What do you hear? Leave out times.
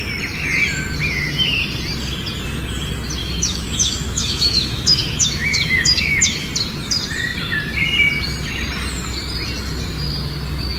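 Birds chirping and singing, many short calls over a faint low steady hum.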